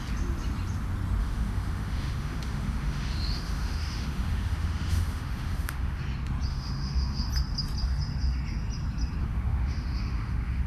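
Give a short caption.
Small songbirds chirping and trilling in high, thin bursts over a steady low rumble.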